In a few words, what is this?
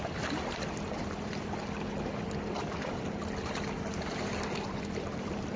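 boat engine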